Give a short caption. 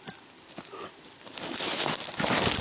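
Rustling, scraping and knocking handling noise from a helmet-mounted action camera as the helmet is taken off.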